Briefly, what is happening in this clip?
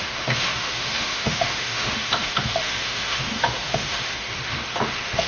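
Squid and vegetables stir-frying in a wok: a steady sizzle, with irregular scrapes and clacks of the spatula against the pan as the food is tossed.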